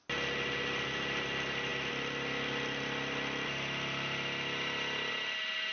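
Milling machine spindle driving a two-flute carbide router bit at about 2,500 RPM as it cuts a flute into a cold drawn steel face mill body: a steady cutting noise with high-pitched whining tones. It starts abruptly just after the beginning and stops about five and a half seconds in, followed by a brief sharp noise.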